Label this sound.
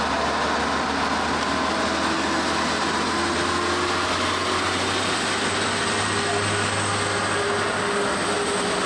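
diesel train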